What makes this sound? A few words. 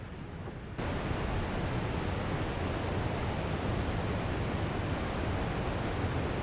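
footsteps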